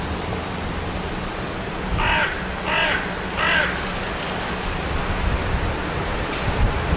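A crow cawing three times, a little over two seconds in and under a second apart, over the steady hum of city traffic. Near the end come a couple of low knocks and a short sharp sound, the loudest moment.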